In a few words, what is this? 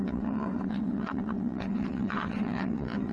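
handling noise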